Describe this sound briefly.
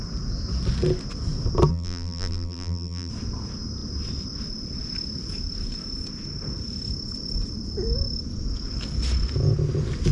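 Steady high-pitched insect trill over a low rumble.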